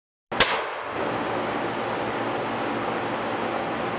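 Two sharp shotgun reports about four seconds apart, over a steady rushing noise that starts and cuts off abruptly.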